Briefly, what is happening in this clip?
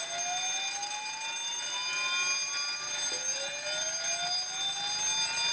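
Fire alarm system in full alarm after a smoke detector was tripped with a test magnet.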